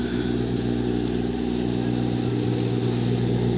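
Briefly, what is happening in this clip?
Lister diesel engine of a small open boat running at a steady speed. It grows steadily louder as the boat approaches.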